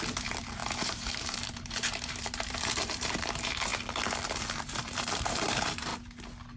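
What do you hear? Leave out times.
Thin clear plastic wrap crinkling and tearing as it is peeled off a stack of trading cards.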